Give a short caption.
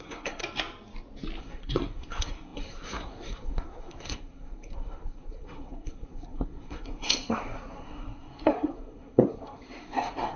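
Small metal clicks and clinks of tools and parts as a brake disc rotor is fitted back onto the bicycle wheel hub.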